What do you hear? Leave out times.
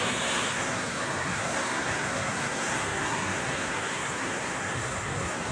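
Rough sea surf breaking and churning against rocks, a steady roar of water, with wind buffeting the microphone.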